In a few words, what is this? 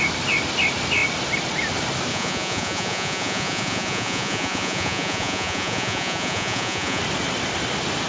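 waterfall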